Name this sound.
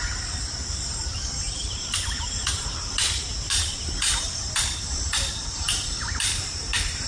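ibis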